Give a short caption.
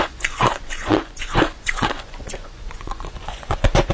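Close-miked biting and chewing of crunchy, crystal-crusted purple cubes, with many irregular crisp crunches.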